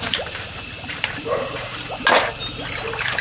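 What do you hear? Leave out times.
Dishes being washed by hand: water sloshing and pouring as it is scooped from a bucket, with the scrape of a scrubbing brush and a few clatters of dishes.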